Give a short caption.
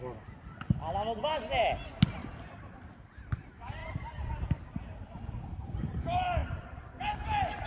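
Outdoor football ambience: scattered distant shouts and calls from players and spectators, with a few sharp thuds of the ball being kicked, over a low rumble of wind on the microphone.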